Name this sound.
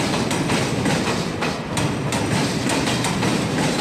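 train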